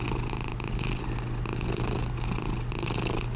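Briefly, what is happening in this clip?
A domestic cat purring steadily and close up, over a low steady hum.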